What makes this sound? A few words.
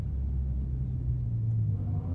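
car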